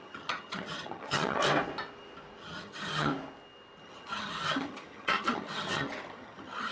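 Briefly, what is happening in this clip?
Flat hand file scraping along an ash hammer handle clamped in a vise, shaping the wood in repeated strokes.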